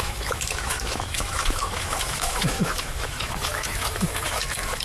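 Close-miked mouth sounds of people eating grilled pork intestines and raw greens: wet chewing and lip-smacking clicks, with a couple of short low grunts of enjoyment about two and a half seconds in.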